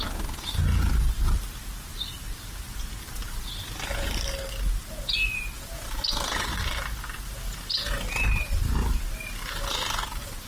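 Society finches bathing in a shallow water dish: faint splashing and wing flutters come every few seconds, with short high chirps scattered between them.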